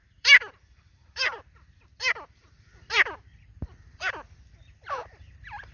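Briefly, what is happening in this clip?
Grey francolin (teetar) calling.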